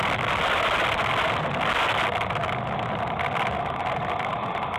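Loud, steady rumble of a moving vehicle carrying a low-mounted camera: engine, road and wind noise buffeting the microphone. It starts abruptly right at the beginning.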